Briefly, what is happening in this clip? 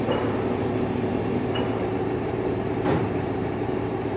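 Heavy diesel machinery, most likely the mobile crane's engine, running steadily with a constant hum.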